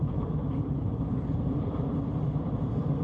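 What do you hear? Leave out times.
Running noise of a JR Central HC85 series hybrid diesel express train heard from inside the passenger car.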